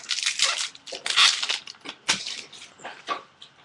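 Hands handling a stack of baseball cards, thumbing and sliding the cards against each other: several short dry rustling bursts, the loudest about one and a half seconds in.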